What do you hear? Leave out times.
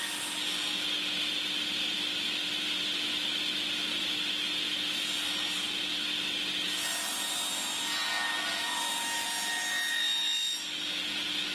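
Sliding table saw running with a steady whine while its circular blade cuts through an old wooden board.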